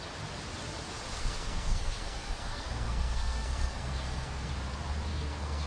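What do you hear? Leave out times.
Outdoor background noise with faint, short, high chirps.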